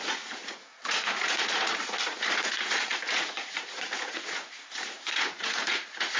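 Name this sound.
paper bag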